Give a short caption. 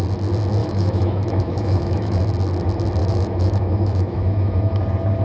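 Passenger train running, a steady low rumble of wheels and carriage heard from inside the car.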